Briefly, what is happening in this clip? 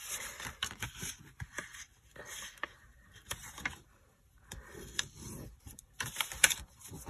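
Paper rustling and crinkling as a scored sheet is folded into an envelope, with a bone folder scraping along the creases and small taps against the mat.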